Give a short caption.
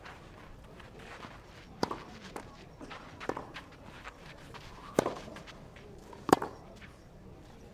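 Tennis rally on a clay court.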